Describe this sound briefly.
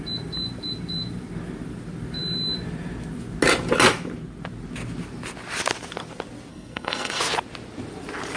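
Friedrich Kuhl window air conditioner beeping as it takes commands from its remote while the settings are changed.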